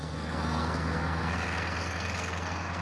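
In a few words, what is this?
truck engine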